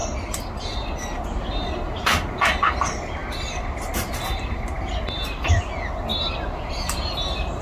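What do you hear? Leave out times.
Scattered sharp knocks and taps.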